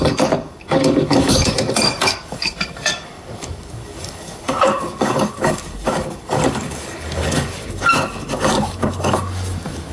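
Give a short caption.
Pipe wrenches clanking and scraping on an old steam convector valve and its iron pipe fittings: irregular metal knocks, clicks and rasps, with a few short squeaks.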